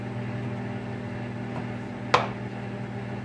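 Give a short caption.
A few sharp clinks of dishes and utensils on a kitchen counter.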